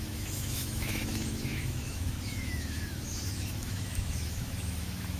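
European starlings giving scattered short chirps and one thin falling whistle over a steady low rumble.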